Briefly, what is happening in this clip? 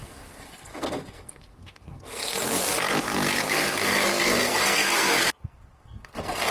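Jigsaw cutting a window opening through the van's sheet-metal side panel.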